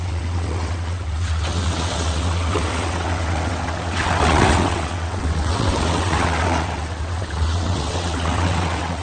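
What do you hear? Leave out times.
Small waves washing onto a sandy beach.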